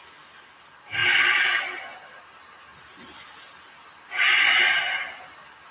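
Two loud, deep breaths from a man holding a forward-fold stretch, about three seconds apart.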